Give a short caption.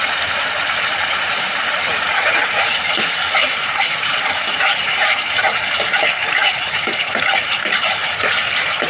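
Spiced masala sizzling and bubbling in a kadhai on the stove.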